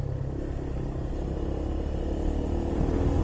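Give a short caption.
Keeway RKV 125's single-cylinder engine running while riding.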